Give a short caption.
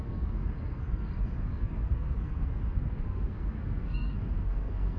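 Steady low rumble of city traffic in an urban park, with faint, short high bird chirps repeating over it.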